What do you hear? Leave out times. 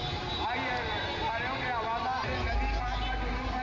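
Busy street ambience: people talking over the steady noise of traffic.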